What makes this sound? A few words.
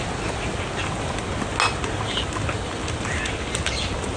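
ladle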